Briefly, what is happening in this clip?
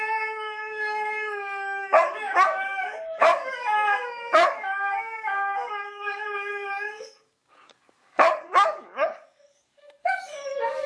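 Siberian huskies howling together.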